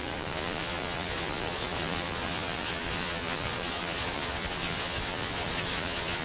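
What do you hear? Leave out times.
Steady rain: a dense, even hiss of many drops landing, with no let-up or change.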